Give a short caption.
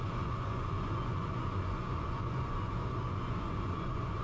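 Steady rush of airflow over a DG303 glider's canopy, heard inside the cockpit in unpowered flight: an even, unbroken noise with a deep rumble underneath.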